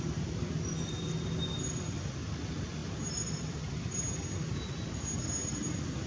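Steady low rumbling background noise, with a few faint, brief high-pitched tones scattered through it.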